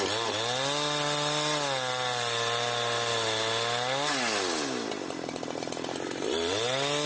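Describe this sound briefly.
Large two-stroke chainsaw crosscutting a felled teak log at high revs.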